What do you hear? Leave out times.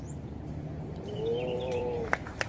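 Golf club striking the ball off the tee.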